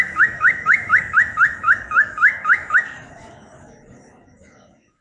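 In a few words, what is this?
cockatiel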